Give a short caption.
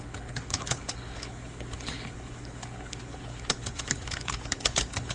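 Typing on a computer keyboard.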